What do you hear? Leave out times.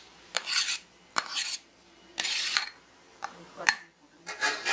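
Perforated steel ladle scraping and stirring through cooked rice in a large aluminium pot. About a dozen rasping strokes come in an uneven rhythm.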